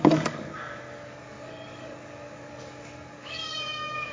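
Two sharp knocks at the start, then about three and a half seconds in a cat gives one long meow.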